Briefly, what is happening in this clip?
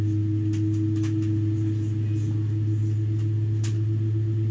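Steady low cabin hum inside a Boeing 787-9 on the ground.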